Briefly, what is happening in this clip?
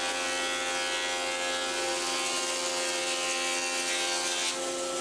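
Stationary woodworking machines running: a steady motor hum, broken by long stretches of noisy cutting as boards are sawn and fed through. The sound switches abruptly several times.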